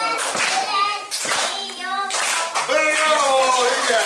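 Clapping from a small audience, with a child's high voice over it.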